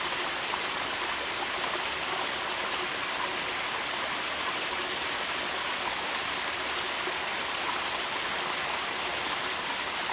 猴龍溪, 五城村, Yuchi Township - Stream sound
Stream sound, Bird sounds
Zoom H2n MS+XY
Nantou County, Yuchi Township, 華龍巷41-2號, May 2016